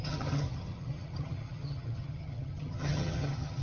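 Mini crawler excavator's engine running steadily while its bucket scrapes through gravel and dirt between the rails, twice: once just after the start and again, louder, about three seconds in.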